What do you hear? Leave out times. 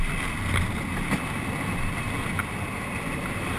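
Wind rushing over the camera and tyres rolling on asphalt as a carrilana, an engine-less gravity racing cart, coasts downhill.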